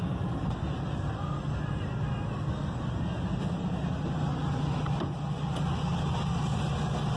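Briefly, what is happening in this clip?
Pickup truck engine idling, heard at its exhaust as a steady, even pulse.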